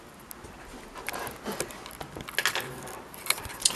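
Light clicks, taps and rustles of small objects being handled, sharpest and busiest near the end.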